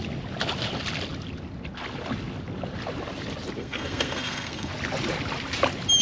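Wind buffeting the microphone over choppy water lapping at a boat, with a short high squeak near the end.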